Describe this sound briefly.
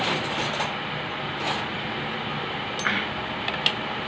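Metal spoons clinking against each other and against a bowl as noodles are about to be stirred.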